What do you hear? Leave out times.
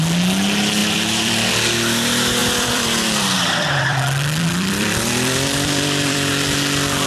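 Car engine revving hard during a burnout.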